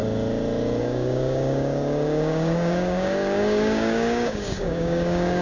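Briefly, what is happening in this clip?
Turbocharged four-cylinder engine of a tuned Lancia Delta Integrale 16v at full throttle on track. The revs climb in long pulls through the gears, each upshift a brief break with a sharp crack, and the engine eases lower between the pulls.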